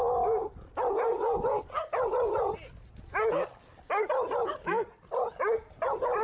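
Several small dogs barking in quick runs of barks, with a short lull about three seconds in.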